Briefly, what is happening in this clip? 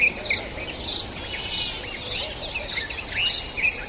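Bushveld dawn ambience.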